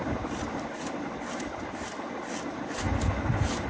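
Kitchen knife cutting a hand-held apple into small pieces: short crisp clicks as the blade snaps through the flesh, roughly every half second, over a steady hiss. Duller low knocks come in about three seconds in.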